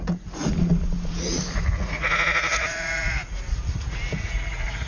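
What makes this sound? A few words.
sheep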